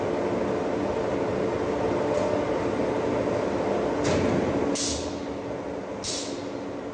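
Automatic silage bagging machine running with a steady mechanical hum. Short sharp bursts of air hiss from its pneumatic valves come about four and a half, five and a quarter, and six seconds in. The hum eases off after the second burst.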